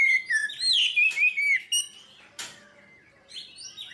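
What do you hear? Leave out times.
Oriental magpie-robin (kacer) singing in long, varied phrases of quick whistled glides and rapid rolling trills, with short pauses between phrases.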